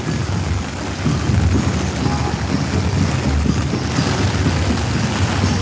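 Heavy rain falling, a steady dense hiss, with uneven low rumbling of wind on the microphone.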